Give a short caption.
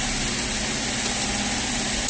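Steady low background hum of a running machine.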